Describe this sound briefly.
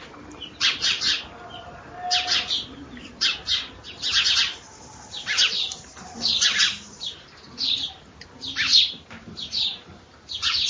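Small songbirds chirping, many short, sharp calls following one another all through.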